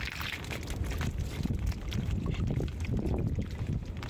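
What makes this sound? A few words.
wind noise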